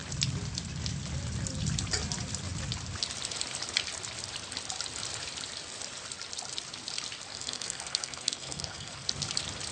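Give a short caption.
Heavy rain falling on broad leaves and splashing into water pooled in a planter: a dense, continuous stream of small drop impacts.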